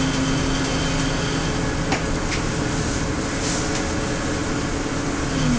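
Inside a 2009 Gillig Advantage transit bus under way: its Cummins ISL diesel and Allison B400R transmission give a steady howl over the rumble of tyres on wet pavement. Near the end the howl's pitch falls.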